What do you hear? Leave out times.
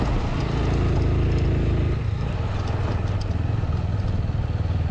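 Motorcycle engine running under way at low road speed, heard from the bike itself.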